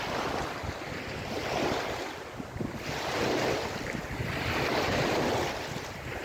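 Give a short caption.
Small waves breaking and washing up a sandy beach.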